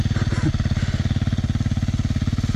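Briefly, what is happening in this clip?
Yamaha dirt bike's single-cylinder engine idling steadily close by, an even, fast low pulse with no revving.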